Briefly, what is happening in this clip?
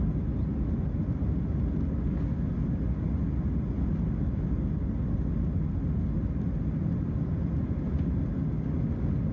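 Airbus A320 jet engines spooling up to takeoff thrust, heard from inside the cabin over the wing.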